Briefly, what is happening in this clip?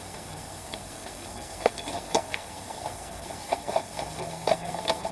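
Scissors snipping through a thin cardboard box: a faint, irregular scatter of sharp snips and paperboard crackles.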